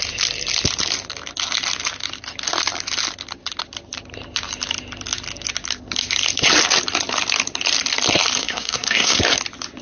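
Foil wrapper of a Pokémon Astral Radiance booster pack crinkling and tearing as it is pulled open by hand, with the loudest crackles about two-thirds of the way in.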